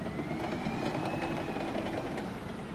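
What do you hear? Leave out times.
Tracked main battle tanks driving past and turning on an asphalt street: a heavy engine rumble with their steel tracks squealing, the squeals gliding up and down in pitch.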